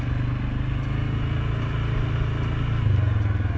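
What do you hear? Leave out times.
Suzuki KingQuad 750 ATV's single-cylinder engine running under way, its revs rising and falling.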